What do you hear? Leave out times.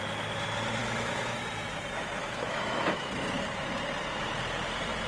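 The Caterpillar C12 diesel engine of a 2000 Peterbilt 377 semi truck idling steadily.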